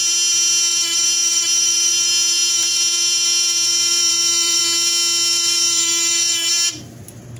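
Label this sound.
fire alarm horn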